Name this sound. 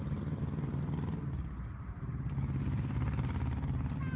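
vehicle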